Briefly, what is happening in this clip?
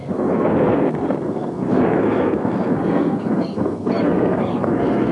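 Wind buffeting the microphone.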